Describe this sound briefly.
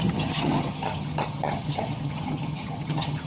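Dog at play making bursts of quick, wavering high-pitched squeals and whines.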